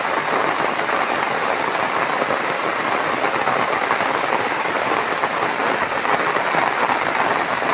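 Heavy rain pouring steadily: a dense, even hiss with many small drop ticks.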